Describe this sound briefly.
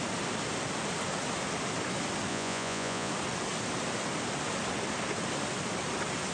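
River rapids rushing: a loud, steady noise of whitewater churning over standing waves.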